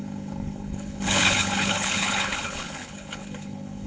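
Kelani Komposta KK100 compost shredder running steadily with a low hum. About a second in, a loud burst of chopping noise lasts about a second and a half as gliricidia branches go through its blades.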